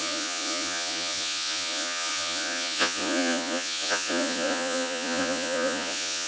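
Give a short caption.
Angle grinder with a sanding disc running against wooden pieces.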